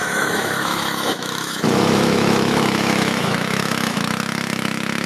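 Small go-kart engine running as the kart drives. About one and a half seconds in it cuts suddenly to a louder go-kart engine running steadily.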